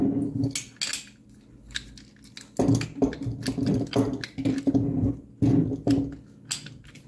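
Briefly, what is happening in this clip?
Steel sections of a folding bike lock clacking and knocking against each other in irregular clicks as it is handled and folded. With the plastic cover removed, the joints move loosely.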